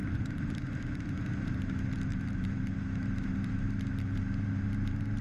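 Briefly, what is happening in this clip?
Motorcycle engine running at road speed, picked up by a camera mounted on the bike, under steady wind and road noise.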